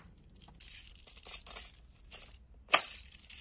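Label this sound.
BB gun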